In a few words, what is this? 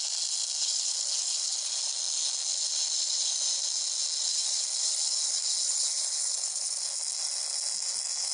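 MIG welder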